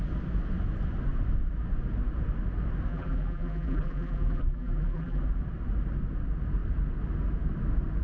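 Steady low rumble of a car driving through a road tunnel, heard from inside the cabin: tyre and engine noise with no sudden events.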